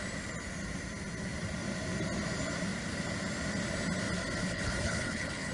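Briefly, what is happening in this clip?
Swiwin 170B model jet turbine running, heard from the jet's onboard camera: a steady rushing noise under a high whine that rises and falls several times as the engine spools up and down.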